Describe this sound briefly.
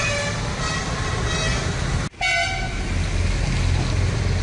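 Road traffic on a waterlogged street: vehicle horns honking over a steady low engine rumble.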